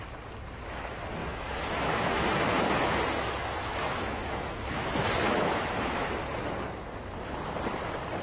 下埔下, Jinning Township - Sound of the waves
Sound of the waves
Zoom H2n MS+XY